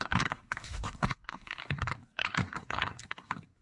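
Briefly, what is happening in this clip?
River rocks clacking and knocking together as they are handled and stacked.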